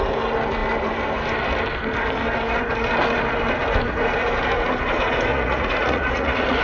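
Boom Racing BRX02 Land Rover 88 Series III scale RC crawler driving: a steady low whir of its small electric motor and gears, with the rustle of tyres and outdoor noise.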